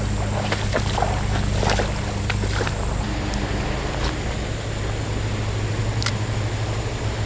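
Steady low rush of flowing creek water, with a few light clicks scattered through it.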